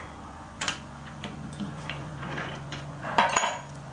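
Sharp metallic clicks and clinks of a steel chuck key working in the jaw screws of a four-jaw lathe chuck as two jaws are loosened, a few scattered clicks and then a louder clatter near the end.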